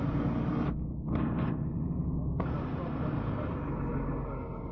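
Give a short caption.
Inside a moving city bus.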